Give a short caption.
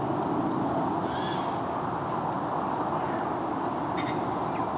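Shallow stream running steadily over a stony bed, with scattered short bird calls above it.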